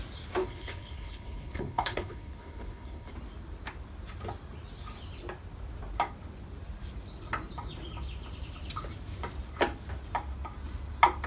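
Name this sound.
distributor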